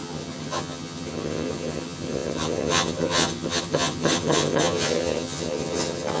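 Pencil scratching on paper in faint strokes, with a quick run of short strokes in the middle.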